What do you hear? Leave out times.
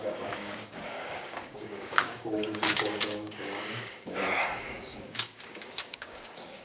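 Footsteps and scuffs on a dirt and debris floor.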